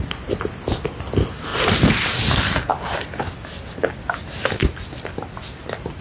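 Shiba Inu licking a person's bare feet: soft wet lapping clicks of the tongue on skin, with a brief rustling hiss about one and a half seconds in and one sharp click about four and a half seconds in.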